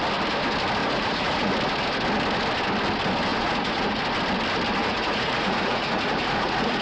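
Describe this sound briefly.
Extreme hailstorm: hail and rain pelting down hard in strong wind, a loud, steady, unbroken hiss of ice striking the ground and surfaces.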